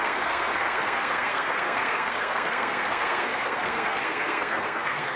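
Audience applauding steadily in a hall, the clapping dying away near the end.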